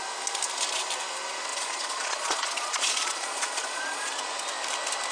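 Clicks, knocks and rustling as emergency equipment in an aircraft overhead bin is handled during a pre-flight check, over a steady thin hiss.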